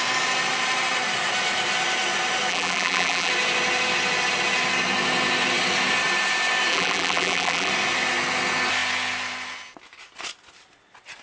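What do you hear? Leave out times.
A handheld rotary tool with a small wheel attachment running steadily against cast iron.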